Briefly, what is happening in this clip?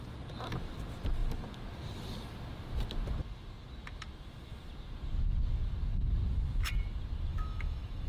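Cordless drill and power-tool work on a camper trailer roof panel, cutting the opening for a roof vent fan.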